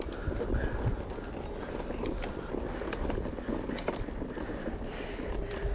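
Mountain bike riding fast down loose, rocky singletrack: steady wind noise on the microphone and tyres running over dirt and rock, with frequent sharp knocks and rattles from the bike.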